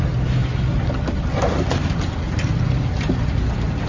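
A steady low motor-like hum, with a brief higher sound about one and a half seconds in.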